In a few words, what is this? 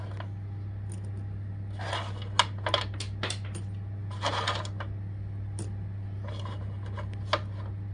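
metal pieces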